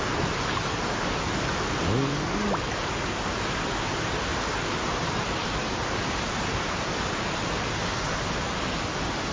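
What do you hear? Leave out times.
Waterfall's rushing water, a steady, loud roar of falling water.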